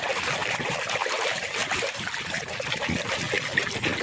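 A hand scrubbing and kneading a muddy plastic toy under soapy water in a plastic tub: continuous irregular sloshing, squelching and splashing of water and foam.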